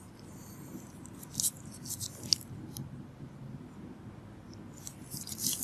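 Low steady room noise with two short clusters of crisp, high scratching clicks, the first about one and a half seconds in with one sharp tick a second later, the second near the end.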